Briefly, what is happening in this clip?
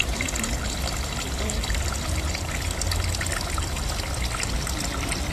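Small garden fountain: a thin stream of water pouring from a stone cherub's jar into a lily pond, a steady trickle and splash.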